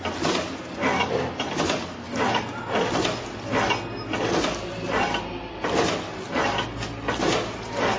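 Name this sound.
packing machine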